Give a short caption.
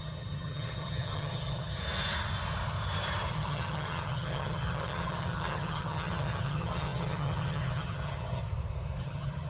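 Boeing 737 airliner's jet engines at takeoff power. A whine rises in pitch as the engines spool up for the takeoff roll, under a rumble that grows steadily louder.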